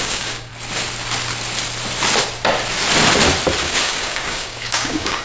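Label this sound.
plastic wrap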